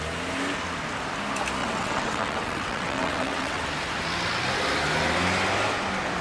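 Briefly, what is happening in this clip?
Melbourne W-class tram rolling past amid street traffic.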